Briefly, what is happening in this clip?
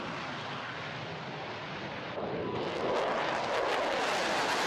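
Jet engine noise from Su-34 fighter-bombers in a string of cut-together clips.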